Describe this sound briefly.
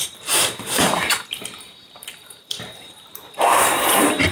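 Eating a steamed pork momo by hand.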